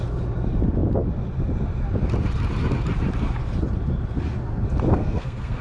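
Steady low rumble of the boat's engine, with wind buffeting the microphone.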